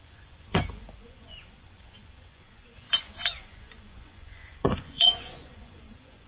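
Small glass bottles set down one at a time on a table, knocking and clinking against it and against each other: five sharp clinks spread over the few seconds, the loudest near the end with a brief glassy ring.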